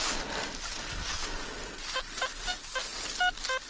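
Digging in soil, a rough scraping and crunching, followed about halfway through by a metal detector giving a run of about seven short beeps, some lower-pitched than others, as it is passed over the freshly dug spot to check the target.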